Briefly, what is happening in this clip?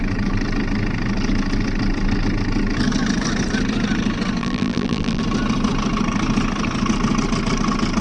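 Small outboard kicker motor running steadily at trolling speed, an even engine drone.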